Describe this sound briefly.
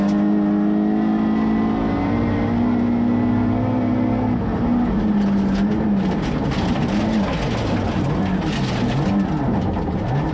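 Rally car engine heard from inside the cabin at stage pace, its revs holding, dropping and climbing again over and over through gear changes and lifts for corners. Gravel rattles against the car in sharp clatters.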